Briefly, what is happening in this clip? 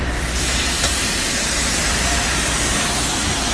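Refrigeration equipment running with a steady low hum and a faint whine.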